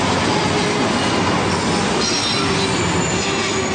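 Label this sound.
freight train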